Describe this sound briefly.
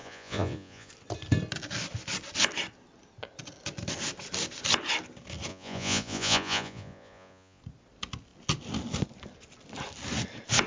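Chef's knife slicing a peeled onion into thick rings on a wooden cutting board: crisp cuts, each ending in a knock of the blade on the wood, in irregular runs with short pauses.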